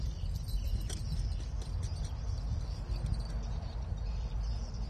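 Wind rumbling on the microphone, with faint high insect chirring and a few light clicks.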